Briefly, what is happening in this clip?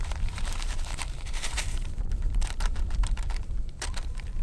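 Wind buffeting the microphone, a heavy low rumble that rises and falls in gusts.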